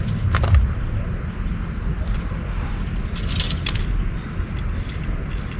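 Light scattered clicks and taps of birds pecking and shifting sunflower seeds on a metal feeder tray, with a cluster of them a little past the middle, over a steady low rumble of distant city noise. A faint, brief bird chirp comes about two seconds in.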